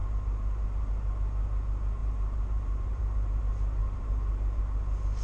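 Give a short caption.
Parked motor coach's diesel engine idling, a steady low rumble heard from the driver's seat.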